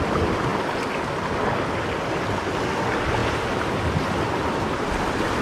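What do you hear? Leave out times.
Sea surf washing and breaking over coastal rocks, a steady rush.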